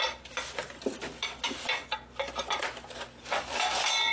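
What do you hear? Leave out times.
Painted steel bars of a manual tire changer handled in their cardboard box: metal parts knocking and clinking together, with cardboard packing rustling and scraping.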